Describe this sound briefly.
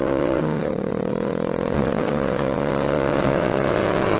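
Wolf Striker 125cc motorcycle engine accelerating hard.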